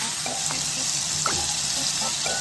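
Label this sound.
deep frying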